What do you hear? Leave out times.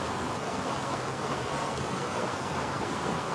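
A small mountain trout stream rushing steadily over a shallow riffle.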